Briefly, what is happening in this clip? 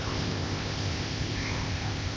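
Slow-moving road traffic of motorcycles and a coach bus, their engines running as a steady low rumble.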